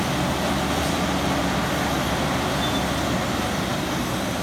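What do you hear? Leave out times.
Liebherr 974 crawler excavator working under load: a steady diesel engine drone with hydraulic noise, and a few sharp knocks as the bucket works the coal.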